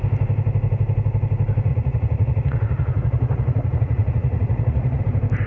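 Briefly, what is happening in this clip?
Yamaha MT-03 motorcycle engine running steadily at low riding speed.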